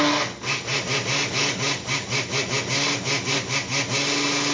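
Electric stick blender running in a pitcher of cold process soap batter, mixing in colourant. The motor sound pulses about four times a second for a few seconds, then runs steady.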